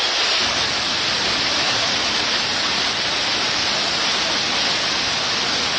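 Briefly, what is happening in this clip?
Steady rush of floodwater pouring over a river weir, with wind rumbling on the microphone at times.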